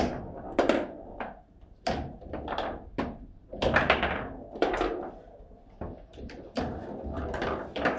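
Table football in play: a string of sharp, irregular knocks and clacks as the ball is struck by the plastic rod figures and hits the table's walls, with the rods knocking in their bearings.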